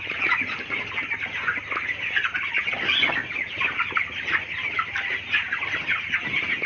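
A large flock of 21-day-old broiler chickens peeping and cheeping all at once, a dense, steady chatter of many short calls with no let-up.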